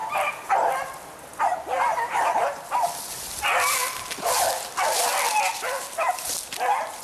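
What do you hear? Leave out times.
A pack of beagles baying in chorus, many overlapping cries as they run a rabbit's scent.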